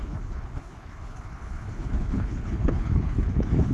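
Wind buffeting the microphone of a handheld GoPro action camera: an uneven low rumble that gusts stronger toward the end.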